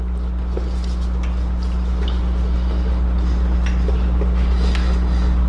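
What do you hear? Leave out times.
Steady low hum, slowly getting louder, with scattered light taps and rubbing as rubber air box boots are worked by hand onto a motorcycle's carburetors.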